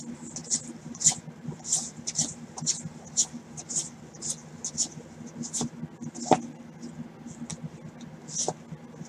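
Stiff cardboard 1989 Score football cards sliding against one another as a stack is flipped through card by card. The result is a run of short, soft swishes about two a second, with one slightly sharper click a little past the middle.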